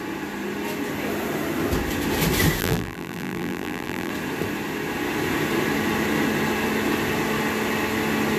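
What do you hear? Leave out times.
Oster juicer motor running with a steady hum while produce is pushed down the feed chute.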